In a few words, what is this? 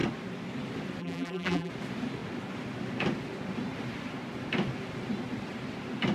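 windshield wipers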